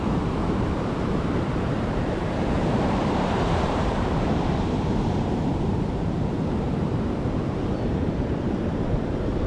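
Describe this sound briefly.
Wind buffeting the microphone over the steady wash of ocean surf breaking on the beach, swelling a few times as gusts or waves come through.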